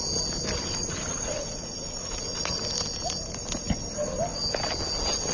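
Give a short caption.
Steady shrill chorus of crickets and other night insects, with scattered crackles and rustles from a small fire of wet leaves being fed by hand. Faint dogs bark and yelp in the distance now and then.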